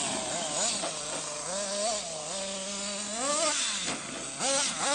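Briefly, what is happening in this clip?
Small nitro glow engines of radio-controlled monster trucks revving up and down as they are driven, the pitch rising and falling again and again with the throttle.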